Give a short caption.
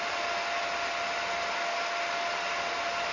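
Film projector running steadily: an even motor whir with a constant high whine.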